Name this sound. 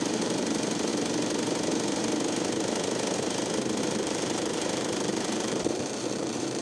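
sewing machine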